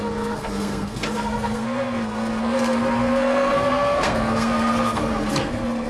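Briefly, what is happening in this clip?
BMW 318 rally car's engine heard inside the cabin at stage pace, its revs climbing and dropping again and again through gear changes.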